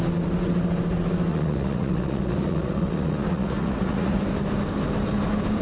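Ski-Doo snowmobile engine running under way, its pitch climbing slowly and steadily as the sled gathers speed, over a constant rushing noise.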